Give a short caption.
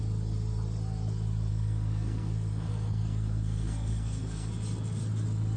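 Fishing boat's engine running, a steady low hum.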